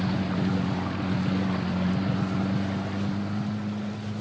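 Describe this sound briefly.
Small tiller-steered outboard motor on a skiff running steadily at speed, with water rushing past the hull and wind.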